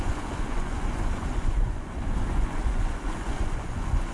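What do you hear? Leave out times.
Wind buffeting the microphone, a loud uneven low rumble over a steady rush of moving water.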